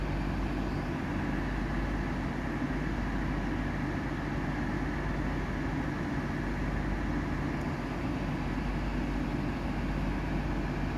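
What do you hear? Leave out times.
Diesel engines of trains at the platform, a standing Intercity Express and a slowly approaching Class 158 unit, running steadily at low revs. The result is an even, unchanging low hum with a deep drone beneath.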